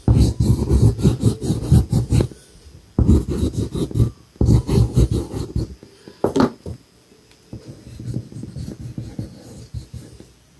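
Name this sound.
pastel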